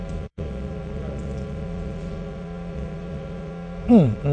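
Steady electrical mains hum on the church sound system, cutting out for an instant about half a second in. A short vocal sound comes near the end.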